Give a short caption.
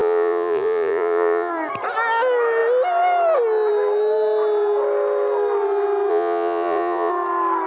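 A pack of gray wolves howling in chorus: several voices overlap in long, held howls that slide up and down in pitch.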